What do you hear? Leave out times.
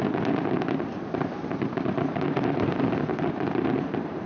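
Aerial firework shells bursting again and again.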